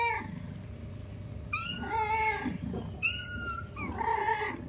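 Young kittens meowing: about four short, high-pitched mews, spaced a second or so apart.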